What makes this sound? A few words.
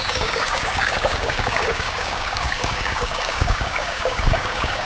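stream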